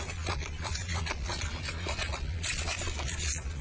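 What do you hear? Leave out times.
Quick, crackly clicks and rubbing as a golden snub-nosed monkey tears at and chews a mandarin orange's peel, heard close up over a steady low rumble.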